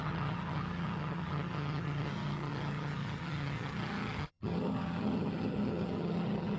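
Handheld electric jigsaw cutting through a plywood cabin wall panel, its motor and blade running steadily. The sound breaks off for an instant about four and a half seconds in, then carries on the same.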